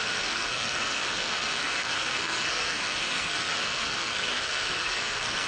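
Dental high-speed handpiece running with a small flame-shaped diamond bur: a steady hiss with a faint high tone as the bur bevels the tooth enamel.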